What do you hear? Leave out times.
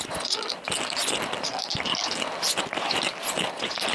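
Handlebar tape being stretched and wound around a road bike's handlebar: faint, irregular crinkling and crackling.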